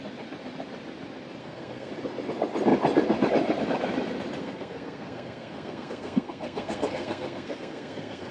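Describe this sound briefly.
Freight train of boxcars and refrigerator cars rolling past close by, with steel wheels clicking over the rail joints.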